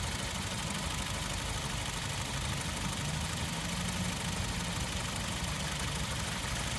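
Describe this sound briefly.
Honda Freed Hybrid (GP3)'s stock 1.5-litre four-cylinder IMA hybrid engine idling steadily, heard up close from the open engine bay.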